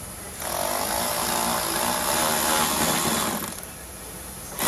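Cordless electric ratchet running as it drives a bolt at the wheel arch, one run of about three seconds starting under a second in, then a short second burst near the end.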